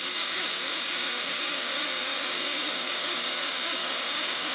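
Pulsed MIG welding arc on aluminum from an HTP Pro Pulse 220 MTS with a compact gun, running as a steady, even hiss while a bead is laid along the frame joint.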